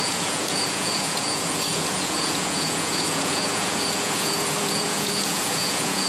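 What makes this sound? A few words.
insect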